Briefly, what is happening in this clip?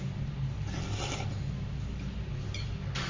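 Noodles being slurped from a bowl of soup in three short bursts, over a steady low hum.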